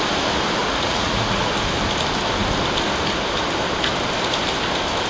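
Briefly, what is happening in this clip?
Steady rain falling during a thunderstorm, an even hiss with a few sharper drop ticks.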